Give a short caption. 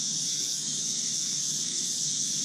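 Steady outdoor background noise: a continuous high hiss over a low rumble, with no distinct bird calls standing out.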